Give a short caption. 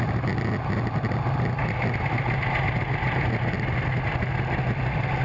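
Wind rushing over a bike-mounted camera's microphone during a fast road descent.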